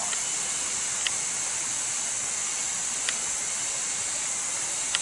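Steady high-pitched drone of forest insects, with a few faint ticks scattered through it.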